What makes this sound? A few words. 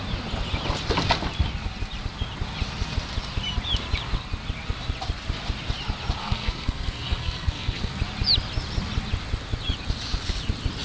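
thudding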